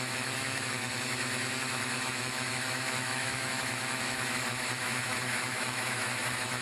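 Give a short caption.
A Y6 hexacopter's six electric motors and propellers whirring steadily in flight, heard close up from the frame. The pitch wavers slightly as the throttle changes.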